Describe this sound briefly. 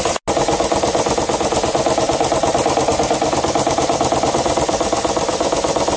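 A small model piston engine built from a spark plug, running on compressed air, makes a rapid, even chuff of exhaust pulses.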